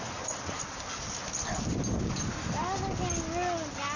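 A dog whining around a man greeting a pack of excited dogs: a short rough sound about halfway through, then one drawn-out wavering whine near the end.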